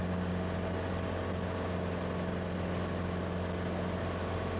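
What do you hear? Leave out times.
Light single-engine plane's piston engine and propeller, heard from inside the cockpit.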